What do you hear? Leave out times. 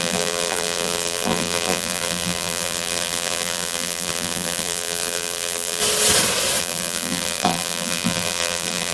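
Wooden spoon stirring meatballs in a stainless-steel pot, with a few sharp knocks of the spoon against the pot, over a steady sizzle of food frying in hot oil.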